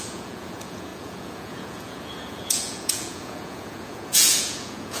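Wrench clicking on the connecting-rod cap bolts of a MAN engine as they are tightened to the 100 Nm plus 90-degree rod-bolt spec. There are two pairs of short metallic clicks, then a louder sharp click about four seconds in and another just before the end, over steady workshop background noise.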